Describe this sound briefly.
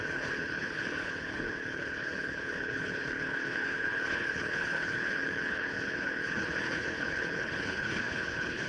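Kawasaki Ninja 300's parallel-twin engine, heard from on board while riding.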